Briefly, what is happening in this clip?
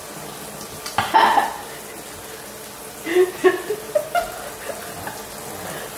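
A woman's short bursts of laughter and breathy vocal sounds after a swallow of strong juice.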